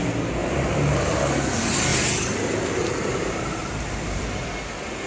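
Road traffic on a city street: cars and a van driving past close by, a steady engine and tyre noise with one vehicle swelling past about two seconds in.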